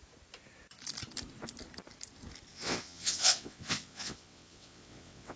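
Bicycle shift cable and its housing being handled and fed through the frame: irregular scratchy rustles and small clicks, coming in two clusters, the loudest about three seconds in.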